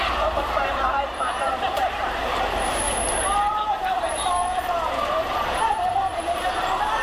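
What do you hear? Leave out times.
A Ford pickup truck's engine running as it rolls slowly past close by, with several people shouting and cheering over it.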